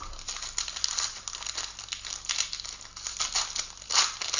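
Plastic crinkling and rustling in quick, irregular crackles as trading cards and their plastic wrappers and sleeves are handled.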